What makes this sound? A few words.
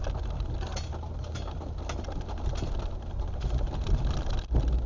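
off-road vehicle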